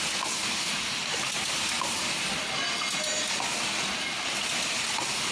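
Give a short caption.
Double-wall paper cup making machine running: steady mechanical clatter and air hiss.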